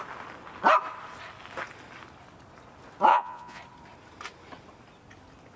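A Pomeranian barking: two sharp barks about two and a half seconds apart, with a few fainter short sounds around them.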